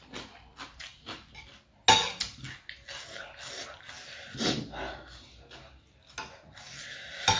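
Close-up eating sounds from spicy cucumber salad with octopus: quick crunchy chewing clicks at first, then louder wet slurps and sharp breaths about two seconds in, near five seconds and near the end, with a utensil clink now and then.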